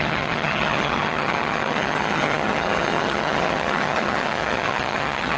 Colenso Parade, Belfast, UK - St Patricks Day Belfast
Doubled recording stitched together, beginning near Belfast City Hall where the St. Patricks Parade would usually march off from. Without the annual parade, there is only regular city noises from birds, dogs walked, vehicles, cyclists, and pedestrians.
The second half of the recording ventures into Botanic Gardens, in which, large groups of people who were set up partying in the middle of the big empty field. There was dancing, shouting, balls kicked, mixed in with the wildlife of the park. The ending of the recording has the park staff closing some of the gates to direct people through main gates as the police came in to disperse the crowd.